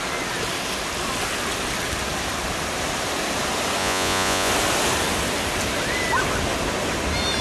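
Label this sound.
ocean waves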